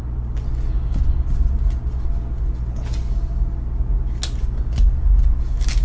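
Panini Fortnite trading cards being flicked and slid one behind another by hand, giving scattered soft snaps and rustles, with a denser burst of card rustling near the end. A steady low hum runs underneath.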